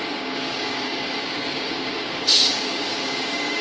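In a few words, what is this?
workshop noise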